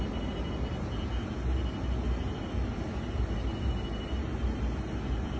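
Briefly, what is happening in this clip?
Steady low rumble of a vehicle heard from inside its cabin, with a faint thin high-pitched tone running under it.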